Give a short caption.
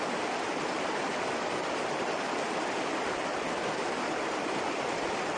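Flowing water rushing steadily and evenly, with no breaks or separate splashes.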